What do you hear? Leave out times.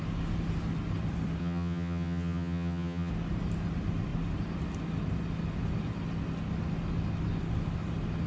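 A steady low kitchen hum.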